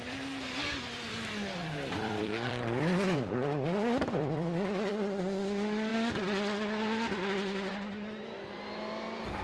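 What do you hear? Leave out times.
Hyundai i20 WRC rally car's turbocharged four-cylinder engine revving hard, its pitch dropping and climbing again and again through quick downshifts and upshifts as it brakes and accelerates.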